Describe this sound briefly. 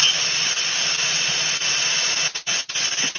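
Hand blender with a whisk attachment running in a bowl, whisking peanut butter and coconut milk into a frothy icing.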